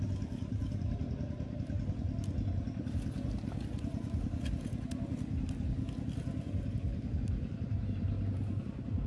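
A small dry-twig fire crackling as lumps of charcoal are set on it, with scattered light clicks and snaps over a steady low rumble.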